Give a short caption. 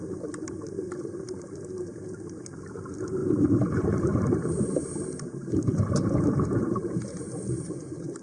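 Underwater sound through a camera housing: a scuba diver's regulator breathing.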